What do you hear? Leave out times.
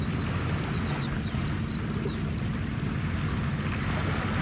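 Low steady rumble of the naval oil tanker YOT-01 under way, mixed with wind buffeting the microphone.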